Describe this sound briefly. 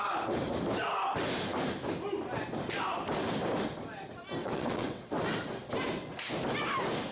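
Bodies hitting a wrestling ring's mat, repeated thuds and slams, over near-constant voices.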